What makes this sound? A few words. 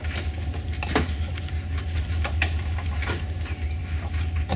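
bear cubs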